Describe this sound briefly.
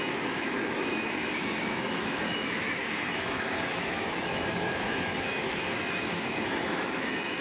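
F-35B jet fighter hovering in a vertical-lift display: steady, loud jet noise with a high whine running through it, holding level the whole time.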